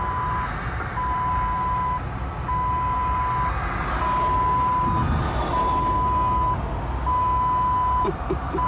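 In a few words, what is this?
reversing alarm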